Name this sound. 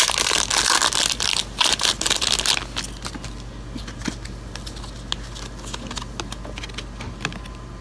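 booster pack wrapper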